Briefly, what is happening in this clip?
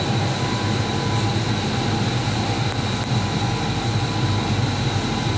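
Steady hum and low rumble of running industrial machinery, with a constant thin high whine over it.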